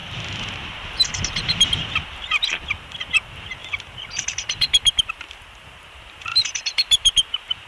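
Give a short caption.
Bald eagle calling at the nest: four bouts of high, rapid chittering notes.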